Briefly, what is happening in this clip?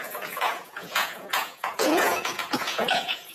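Goats bleating.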